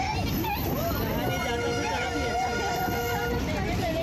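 Train horn sounding one steady chord for about two seconds, starting one and a half seconds in, over the rumble of a moving passenger train. Voices chatter in the carriage.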